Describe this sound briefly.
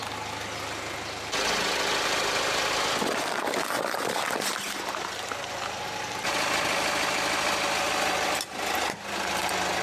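Car engine idling while a tyre rolls over small plastic toys on concrete, cracking and crunching them in several short bursts of snapping plastic.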